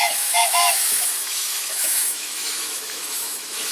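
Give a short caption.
Miniature live-steam locomotive hissing steam.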